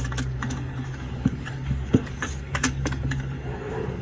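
Hands opening a small cardboard product box: a handful of light taps and clicks of cardboard, the sharpest about one and two seconds in, over a steady low hum.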